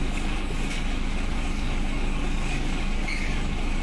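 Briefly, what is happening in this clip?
Heavy diesel engines of a container truck and port handling machinery running steadily.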